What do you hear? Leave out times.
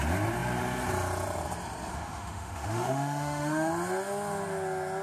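1986 Trail Manta snowmobile engine running as the sled drives through snow.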